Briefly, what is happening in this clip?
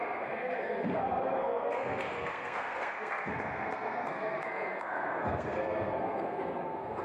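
Basketball bouncing on a hardwood court during play: a string of irregular thuds in a large, echoing sports hall, with players' voices calling out.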